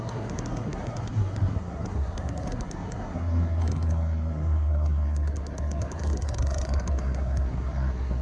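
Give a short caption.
Motor vehicle traffic with an engine running low and steady.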